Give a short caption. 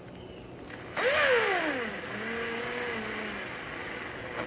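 Power drill turning a 6 mm tap to cut a thread into a hole in a PVC pool pipe, run slowly. The motor whine rises and falls in pitch as the trigger is worked.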